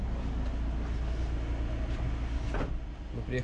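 A minivan's engine idling with a steady low rumble, and a single sharp knock about two and a half seconds in.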